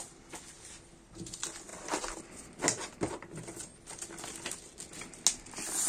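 Paper rustling and handling, with light taps, as a vinyl LP in a white paper inner sleeve is picked up. Near the end, a brief sliding hiss as the record is drawn out of the sleeve.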